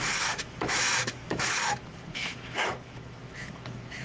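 A scale-model fuselage section rubbed back and forth on a flat sheet of sandpaper. There are about four quick sanding strokes in the first two and a half seconds, a short sharp scrape just under three seconds in, and then only faint scuffing. The contact surface is being sanded flat to take off its shine and true up the part's alignment.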